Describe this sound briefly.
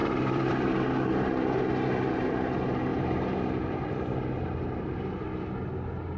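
Airbus H125 helicopter's single turboshaft engine and main rotor running as it climbs out and flies past.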